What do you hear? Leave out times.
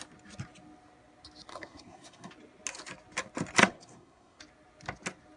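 Scattered sharp clicks and knocks of plastic and metal parts being handled and pressed into place inside an HP ProLiant DL360e Gen8 server chassis, around its hot-plug fan modules.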